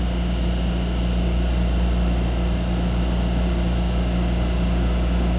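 Electric multiple-unit commuter train moving slowly along the platform, giving a steady low hum of several unchanging tones over a noisy rumble.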